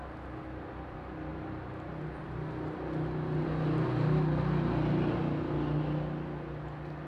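A motor vehicle's engine running steadily, growing louder to a peak about four and a half seconds in and then fading away.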